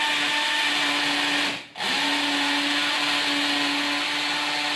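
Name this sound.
drill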